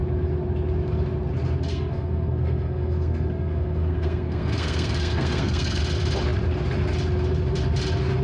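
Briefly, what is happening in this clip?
Interior sound of a NABI 31-LFW transit bus under way: the low, steady drone of its Cummins Westport ISL G natural-gas engine and driveline, with a steady whine held over it. A few brief louder surges of noise rise over the drone.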